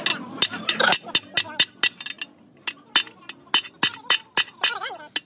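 Hammer striking a steel punch against the metal parts of an excavator hydraulic pump, a quick run of sharp metallic clinks about three or four a second, with a short pause a little after two seconds in.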